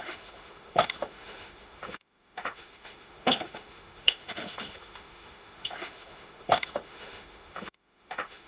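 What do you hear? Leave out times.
Oak barrel staves clattering and knocking against one another and the metal raising hoop as they are stood up one by one.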